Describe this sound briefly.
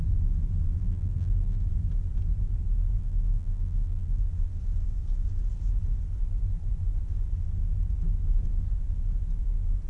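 Perodua Myvi 1.5 H heard from inside the cabin while driving slowly: a steady low engine and road rumble.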